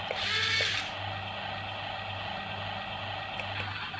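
Yi Gong YG258C 11-channel RC toy excavator running: a steady electric hum and whine, with a louder whine that glides in pitch for about the first second as the arm and bucket move.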